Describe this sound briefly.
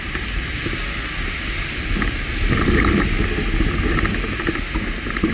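Busy city street ambience.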